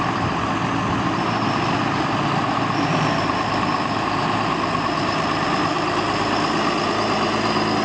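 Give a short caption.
Diesel engines of John Deere tractors running steadily under load as they pull mounted reversible ploughs through stubble.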